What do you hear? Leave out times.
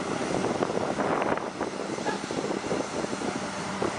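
Diesel coach buses running in a parking lot: a steady engine drone with general traffic noise and a few brief louder moments.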